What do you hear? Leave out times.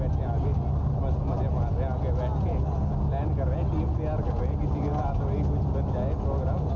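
Steady low rumble of a moving bus's engine and road noise heard inside the passenger cabin, with voices talking over it throughout.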